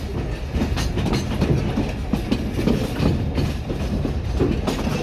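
Alishan Forest Railway hinoki-wood train rolling along narrow-gauge track, heard from aboard: a steady rumble with irregular clacks and knocks of the wheels over the rail joints.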